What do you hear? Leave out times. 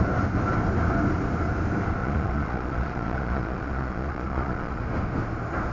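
Osaka Metro subway train running through a tunnel, heard from inside the front car.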